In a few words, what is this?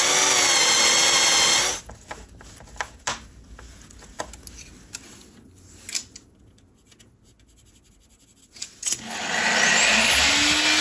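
drill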